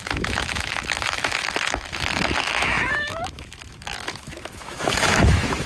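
A felled tree going over: wood cracking and snapping in quick pops, a short creaking squeal about two and a half seconds in, then a heavy thud of the trunk hitting the ground about five seconds in, the loudest sound.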